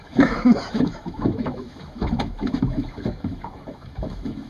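Small boat drifting on open water: irregular low slaps and small knocks, with a faint steady background noise.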